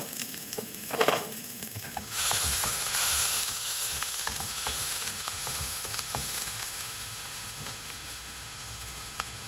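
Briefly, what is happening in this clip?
Chopped onion and garlic frying in hot oil in a wok, sizzling steadily, with a spatula stirring and clicking against the pan.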